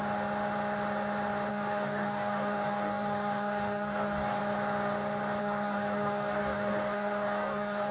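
Immersion blender motor running steadily with its blade submerged in a glass mason jar of oil-and-vinegar dressing, emulsifying it: a constant hum with a higher steady whine over it.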